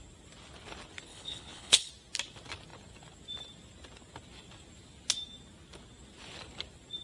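Scattered sharp clicks and knocks, the two loudest about three and a half seconds apart, with a few short high-pitched chirps in the background.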